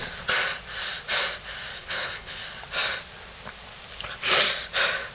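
A person breathing, a faint run of short breaths about one a second, a little louder near the end.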